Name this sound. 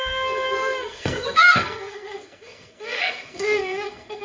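child voice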